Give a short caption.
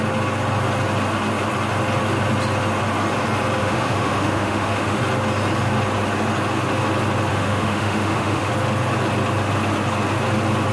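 Scattered metallic clicks and knocks from handling work at a metal lathe.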